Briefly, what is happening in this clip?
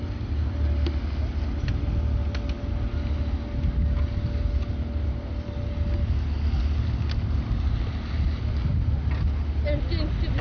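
Boat engine running with a steady deep rumble and wind buffeting the microphone.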